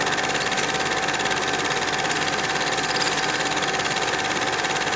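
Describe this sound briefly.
Steady mechanical whirr of an 8mm film projector running, with a constant hum that holds one pitch.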